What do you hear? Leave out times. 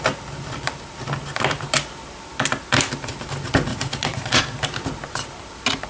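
Hands handling a 2.5-inch SSD in an open laptop's drive bay and the plastic chassis around it: irregular sharp clicks and taps, some loud, several quick ones in a row.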